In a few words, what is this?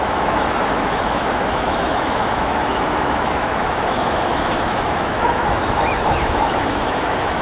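partridge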